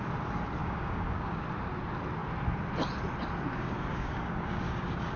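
Steady low rumble of open-air noise over water, with one short click about three seconds in.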